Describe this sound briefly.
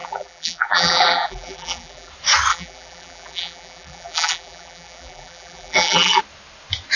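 Close-miked eating-table handling sounds.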